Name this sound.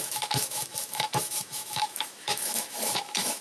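brayer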